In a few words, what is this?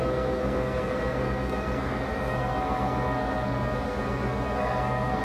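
diesel locomotive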